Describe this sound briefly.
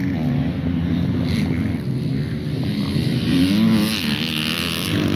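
Several motocross dirt bike engines racing, overlapping, their pitch repeatedly revving up and dropping back.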